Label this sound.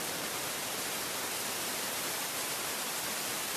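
jet engine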